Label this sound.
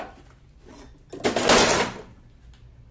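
scrap metal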